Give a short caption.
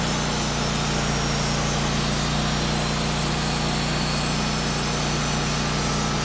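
Wood-Mizer LT15GO sawmill running on its 25 hp Kohler engine, its band blade sawing through a pine log.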